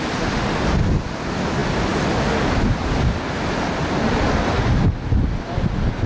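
Baltic Sea surf washing onto the beach, a steady rush that swells and eases, with wind gusting on the microphone.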